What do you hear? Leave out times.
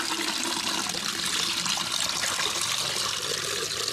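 Water running in a steady stream.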